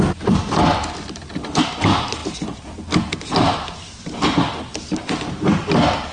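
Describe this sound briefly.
Gear lever of a Porsche 911 (991.2) manual gearbox with a newly fitted Numeric Racing short shifter being worked through the gates.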